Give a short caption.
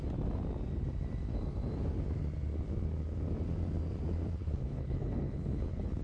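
1982 Yamaha XJ750 Seca's air-cooled inline-four engine running steadily while the motorcycle rides along, with wind noise over the microphone.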